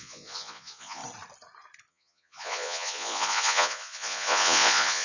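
Metal shovel scooping creek gravel and rocks and tipping them into a plastic gold pan held in the water, with water sloshing and splashing. A short lull comes about two seconds in, then the loudest stretch.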